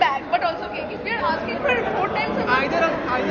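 Several people talking at once: overlapping chatter of voices in a hall, with no single voice standing out clearly.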